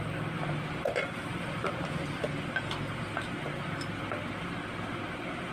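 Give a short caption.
A wooden spoon stirring garlic frying in oil in a metal pot: quick light knocks and scrapes of the spoon against the pot over a steady low sizzle.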